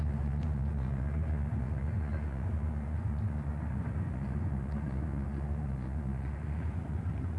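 A goat tearing and chewing grass: faint, scattered crisp ticks over a steady low rumble.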